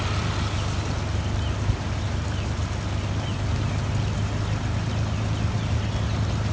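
Steam venting from geothermal fumaroles: a steady rushing hiss with a low rumble underneath.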